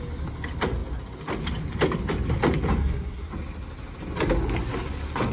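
Garbage truck engine running, with irregular clanks and knocks over it.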